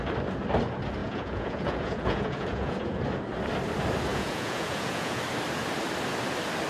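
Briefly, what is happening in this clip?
A funicular car running on its rails.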